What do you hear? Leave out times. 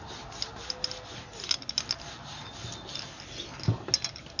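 Long kitchen knife sawing back and forth through a slab of raw pork on a wooden chopping board: soft rubbing strokes.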